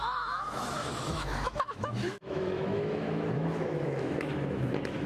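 Car engine and road noise heard from inside the cabin while driving, its low pitch drifting slowly. It takes over about halfway through, after a short stretch of outdoor sound with one sharp knock.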